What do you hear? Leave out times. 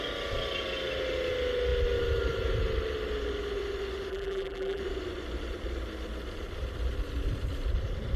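Electric motor, gearbox and main rotor of a large scale RC helicopter (AW139 model, Kontronik Pyro 800-48 motor) spinning down after landing.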